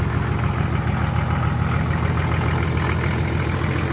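Nissan SD33-T six-cylinder turbo diesel of a 1984 Nissan Patrol idling steadily, the engine still cold from its start.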